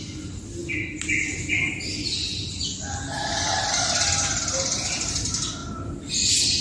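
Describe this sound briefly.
White-rumped shama singing a rapid, varied run of whistled phrases and sharp chips, over a steady low rush of stream water.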